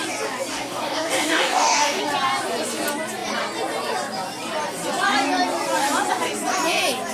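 Children's chatter: many voices talking over one another at once, a steady background murmur with no single speaker standing out.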